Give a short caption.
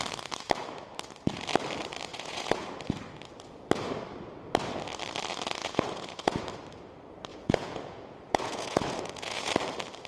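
A 19-shot consumer firework barrage cake firing shot after shot.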